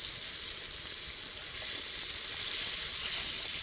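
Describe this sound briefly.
Hot frying grease sizzling in a pan over a campfire.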